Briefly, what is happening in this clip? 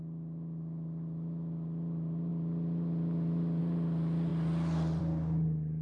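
A vehicle engine running at a steady pitch, growing steadily louder as it approaches.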